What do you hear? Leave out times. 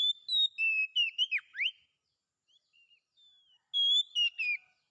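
Oriental magpie-robin (kacer) singing: about seven short phrases of clear, loud whistled notes, many sweeping downward.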